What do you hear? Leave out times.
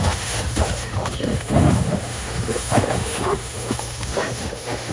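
Cane Corsos and pit bulls play-fighting, growling in short, irregular bursts.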